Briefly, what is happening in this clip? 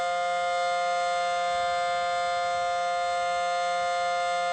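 Federal Signal Model 5T tornado siren sounding a steady alert tone at full speed during a test: two steady tones together in a chord, holding pitch and level without rising or falling.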